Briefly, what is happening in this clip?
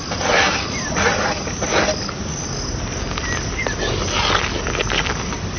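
Spiced water boiling in a large iron wok over a wood fire, with a few short swishes as a spatula stirs it. Small birds chirp now and then.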